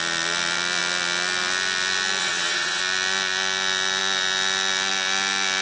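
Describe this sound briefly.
Model-plane .46 glow engine running just after starting, its glow-plug igniter still attached.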